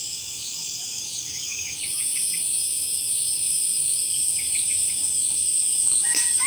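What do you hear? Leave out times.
Steady high-pitched chorus of forest insects with a fast regular pulse.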